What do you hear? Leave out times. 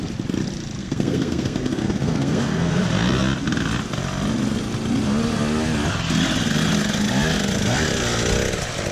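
Off-road motorcycle engine running and revving unevenly.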